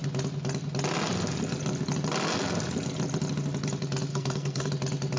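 Harley-Davidson Milwaukee-Eight 131 cubic inch V-twin running through a stainless 2-into-1 long exhaust, idling loud with a fast, even beat. Two short blips of the throttle come about one and two and a half seconds in.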